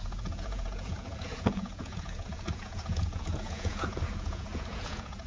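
Toy poodle puppies moving about on a carpet mat: soft pattering of paws and rustling, with a few light taps, one about one and a half seconds in and another about three and a half seconds in.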